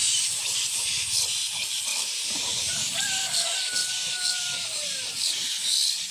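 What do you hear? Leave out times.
Compressed-air spray gun hissing as it sprays the final clear coat.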